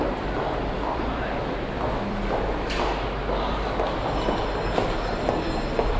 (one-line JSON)
{"title": "Altstadt, Bremen, Deutschland - bremen, katharinenklosterhof, shopping mall", "date": "2012-06-13 15:00:00", "description": "Inside the glass roofed shopping center. The sound of steps passing by on the solid stone pavement.\nsoundmap d - social ambiences and topographic field recordings", "latitude": "53.08", "longitude": "8.81", "altitude": "21", "timezone": "Europe/Berlin"}